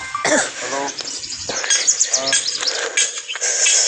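A person coughing once, loudly and sharply, about half a second in, followed by a few short voice sounds.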